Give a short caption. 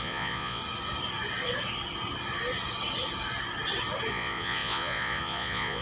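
Insects trilling steadily, a high-pitched, fast-pulsing chorus that does not break.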